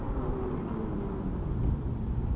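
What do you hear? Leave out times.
Road noise while riding a fat-tire e-bike: tyre hum and wind on the microphone.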